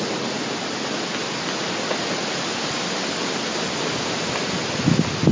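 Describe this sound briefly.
Strong storm wind rushing steadily through trees.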